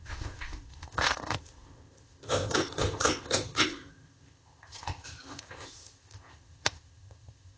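Turn of the Century ceiling fan running with a low steady hum, over which come irregular sharp clicks and knocks: a quick run of about six, a few softer ones, and one single sharp click near the end.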